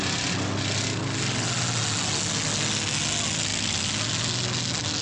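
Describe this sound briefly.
Engines of several large junk cars revving hard at once as they race, their pitches rising and falling and overlapping.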